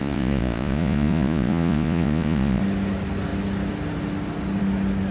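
A steady motor hum at a constant pitch over a low rumble.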